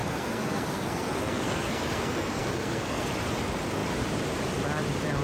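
Steady rush of river water, an even noisy hiss that holds the same level throughout.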